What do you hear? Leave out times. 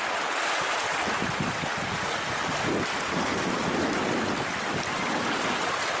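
Small waves lapping on a gravel and rock lakeshore, a steady wash of water, with wind buffeting the microphone at times.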